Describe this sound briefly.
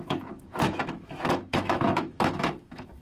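Hard plastic action-figure parts clicking and knocking as a sword is pulled from the figure's hand and handled with its connector piece: a string of sharp, separate clicks and taps.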